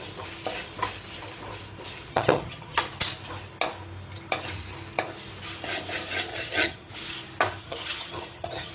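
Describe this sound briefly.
A steel ladle stirring and scraping whole spices (cumin and coriander seeds, bay leaves, dried red chillies) as they dry-roast in a hot kadai, with irregular clinks of metal against the pan.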